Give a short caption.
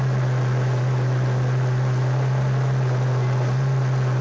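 Countertop blender motor running loud and steady, mixing a thick batter of quinoa, chia seeds, water and olive oil.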